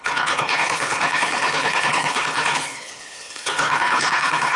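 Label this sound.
hammer and drill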